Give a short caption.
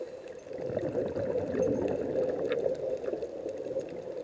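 Scuba diver breathing through a regulator underwater.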